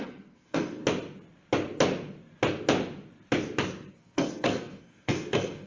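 Boxing gloves smacking into hand-held punch mitts in a steady run of quick pairs, a left hook then a right hook. There are about seven pairs, one roughly every second, and each smack has a short echo.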